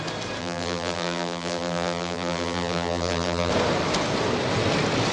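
City street traffic: a steady hum of car engines over an even hiss, growing slowly louder toward the end.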